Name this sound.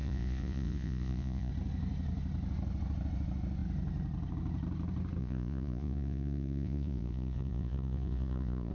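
motorcycle engine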